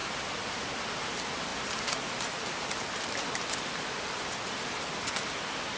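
Steady outdoor background hiss, with a scattering of faint sharp clicks between about one and a half and five and a half seconds in.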